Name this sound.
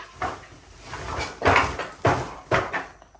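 handling noise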